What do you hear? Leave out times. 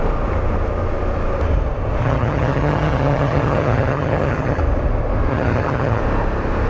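BMW F 850 GS parallel-twin engine running at a steady cruise of about 70 km/h, under a heavy low wind rumble on the bike-mounted camera's microphone.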